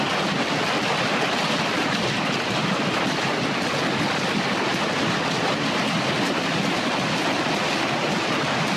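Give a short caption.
Multiple rocket launcher firing a ripple salvo.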